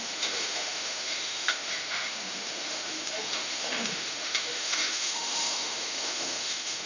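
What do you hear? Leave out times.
Food sizzling on a teppanyaki iron griddle, with scattered sharp clicks and scrapes of metal spatulas on the plate.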